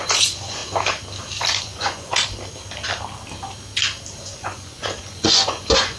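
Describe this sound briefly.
A person chewing and biting food while eating rice and chicken curry by hand: many short, irregular mouth clicks, smacks and crunches.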